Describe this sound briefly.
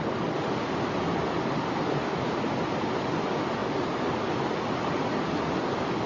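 Waterfall rushing in a continuous, even roar of falling water that never changes in level or character.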